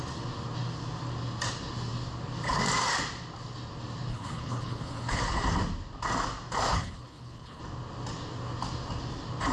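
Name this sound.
power drill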